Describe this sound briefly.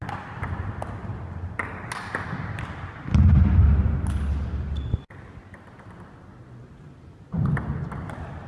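Table tennis ball clicking off the paddles and the table in rallies, ringing in a large sports hall.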